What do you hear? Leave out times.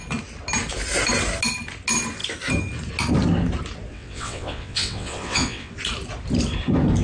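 Noodles being slurped and chewed in several short bursts, with chopsticks clicking against bowls and a metal tray.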